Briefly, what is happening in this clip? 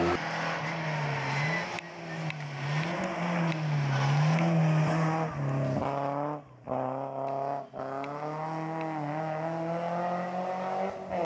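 A rally car's engine revving hard through a hairpin, its pitch climbing and falling with gear changes and lifts. After a cut, a fast warbling siren sounds over a 4x4's engine pulling uphill.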